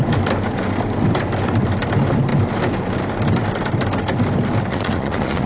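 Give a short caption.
Heavy thunderstorm rain on a vehicle: a steady rushing hiss over a low rumble.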